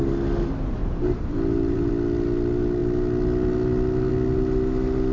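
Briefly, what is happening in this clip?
Honda 160 motorcycle's single-cylinder engine pulling through the gears, its note climbing slowly and dropping at each upshift.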